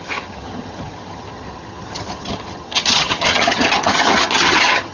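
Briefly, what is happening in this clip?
A stamp stockbook being opened and its pages turned by hand.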